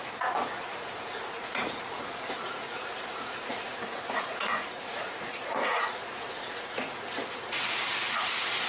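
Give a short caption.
Mushrooms frying in a hot non-stick pan, sizzling steadily while a silicone spatula stirs, tapping and scraping the pan.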